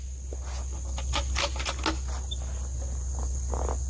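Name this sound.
rifle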